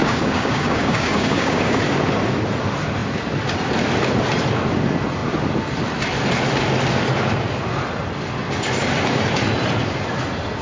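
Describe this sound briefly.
Double-stack intermodal container train rolling past at speed: steel wheels on the rails and the loaded well cars give a loud, continuous rumble broken by steady clatter from the wheels crossing rail joints.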